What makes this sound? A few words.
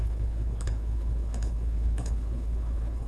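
computer mouse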